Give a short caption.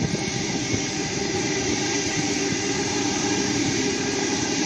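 A Waratah double-deck electric train passes through the station without stopping.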